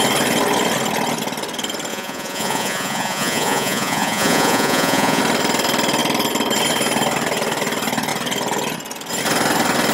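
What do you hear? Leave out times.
Loud jackhammer hammering in long runs, broken by a few brief pauses.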